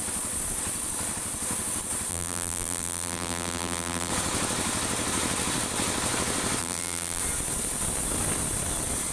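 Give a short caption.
A band sawmill runs steadily throughout.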